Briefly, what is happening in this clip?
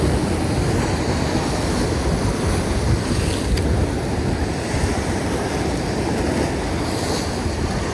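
Ocean surf washing and breaking against rocks: a steady rushing noise, with wind buffeting the microphone.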